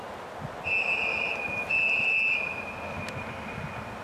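Diesel railcar sounding two short, high-pitched horn blasts, the second trailing off into a fainter held tone, over a steady low background rumble.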